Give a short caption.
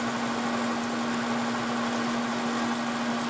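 Vertical milling machine running with a steady hum while an end mill cuts a 5/8-inch keyway full depth (5/16 inch) in one pass. The shaft is on a slow power feed of half an inch per minute under flood coolant.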